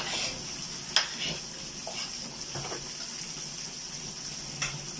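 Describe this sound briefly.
Pork belly sizzling on a tabletop Korean barbecue grill pan, a steady hiss, with utensils clicking and clinking against the pan and bowls as food is served.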